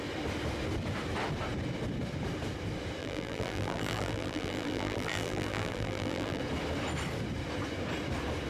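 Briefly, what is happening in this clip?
Loaded coal hopper wagons of a long freight train rolling past close by: a steady, loud rumble of steel wheels on rail, with intermittent clicks as wheels cross rail joints.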